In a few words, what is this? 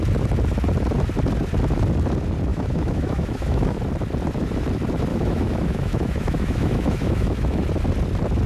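wind noise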